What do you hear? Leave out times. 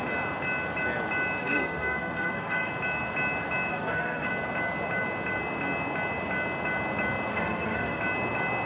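Railroad grade crossing bell ringing steadily with a fast, even ring, over a constant rushing noise.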